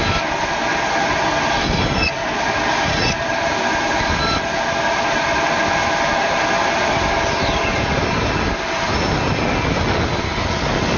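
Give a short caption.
Band saw running with a steady whine while its blade cuts spoon and spatula blanks from wooden board. The rougher cutting noise underneath changes as the wood is fed through and turned.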